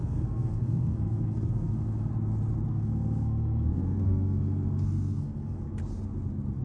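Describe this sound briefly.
Car engine heard from inside the car while lapping a circuit.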